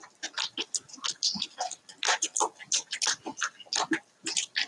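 Wire whisk beating a thick flour batter in a hand-held glass bowl: an irregular run of quick clicks, several a second, as the wires strike the glass and work through the batter.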